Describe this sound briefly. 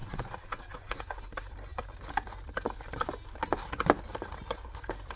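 Slime being mixed and worked by hand in a clear plastic container: a run of small, irregular clicks and taps over a steady low hum.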